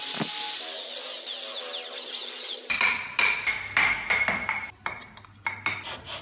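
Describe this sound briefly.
Hand carving of a wooden block: a steel chisel tapped into the wood in runs of sharp knocks, with stretches of scraping and rasping as blades pare the wood. The sounds come in short, abruptly cut segments, with a quick even series of knocks late on.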